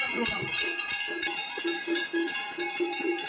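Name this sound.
bell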